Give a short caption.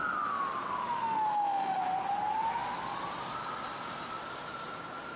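Passing vehicles on a city street.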